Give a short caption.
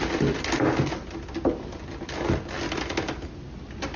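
A cat scrabbling at and hanging from a lever door handle: loud handling noise with several knocks and rattles against the door.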